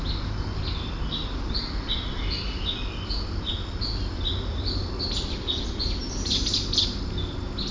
Shuishang Ln., 桃米里, Puli Township - Birds sound
Bird sounds, in the woods
Nantou County, Puli Township, 水上巷, 19 April 2016, 07:04